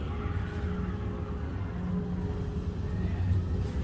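Steady low rumble of amusement-ride vehicles running on track in an enclosed ride building, with a faint steady hum and a few faint sliding tones early on.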